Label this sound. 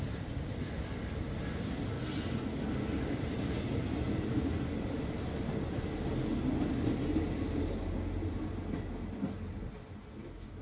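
train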